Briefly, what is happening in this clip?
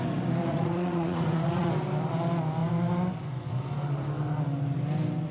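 Engines of several small production-based autocross race cars revving hard, their pitch rising and falling as the drivers accelerate and lift.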